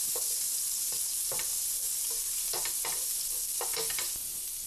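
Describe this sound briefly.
Chopped garlic frying in hot vegetable oil in a stainless steel pan.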